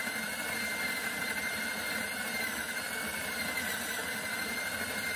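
Electric burr coffee grinder (Bodum Bistro) running steadily, its motor giving a high, even whine that wavers slightly in pitch.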